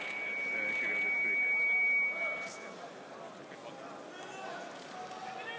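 Arena crowd noise and indistinct voices. A single steady high-pitched, whistle-like tone is held for about three seconds while the crowd swells, then the crowd settles back to a lower murmur.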